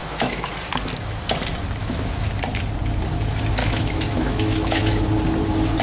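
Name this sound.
footsteps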